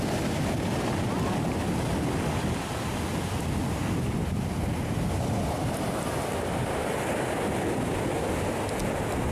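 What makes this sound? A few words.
ocean waves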